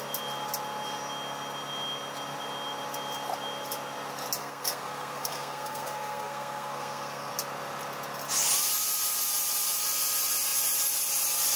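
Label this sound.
angle grinder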